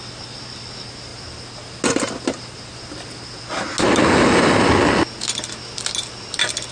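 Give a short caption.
Dishes and glassware being handled, with scattered clinks and knocks, and two short spells of liquid pouring.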